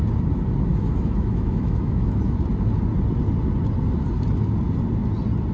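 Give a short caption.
Cabin noise inside a Boeing 737-800 airliner in flight: the steady low rumble of its CFM56-7B jet engines and the airflow, with a faint steady whine.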